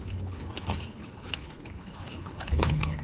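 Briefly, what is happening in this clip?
Hand-cranked meat grinder mincing meat together with soaked chickpeas: the crank and metal workings clicking and rattling irregularly.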